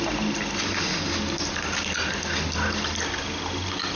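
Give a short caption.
Close-up chewing of a mouthful of shell pasta with minced-meat sauce, soft and wet, with many short sharp clicks and smacks scattered through it.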